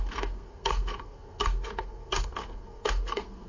Sound effects > Objects / House appliances
GAMEMisc-Blue Snowball Microphone Desktop Pinball, Flipper Movements Nicholas Judy TDC
Desktop pinball flipper movements.